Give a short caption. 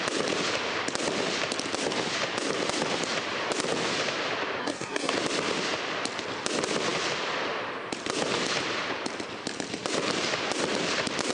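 Royal Fireworks 'Thunder Flower' 70-shot salute cake firing: a rapid, unbroken string of shots launching and bursting with loud bangs.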